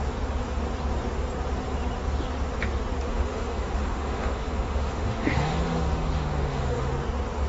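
Honeybees buzzing around an opened hive, with single bees flying close in passes: a low buzz that rises in pitch as a bee comes near, then holds for a second or two. A few light clicks of the metal hive tool on the wooden frames.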